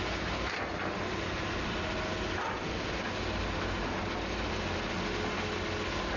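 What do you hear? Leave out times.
Hitachi hydraulic excavator's diesel engine running steadily as it digs.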